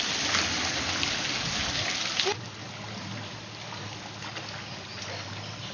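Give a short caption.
Water cascading off a water-park play tower after its tipping bucket has emptied, splashing into the pool and dwindling.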